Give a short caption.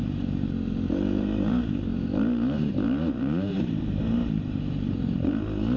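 KTM 250 XC-F dirt bike's 250 cc four-stroke single-cylinder engine under hard riding, its pitch rising and falling constantly as the throttle is opened and shut. Short rattles and knocks from the bike over rough ground run through it.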